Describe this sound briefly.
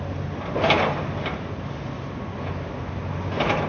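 Demolition excavator's diesel engine running steadily while a wood-frame house is torn apart.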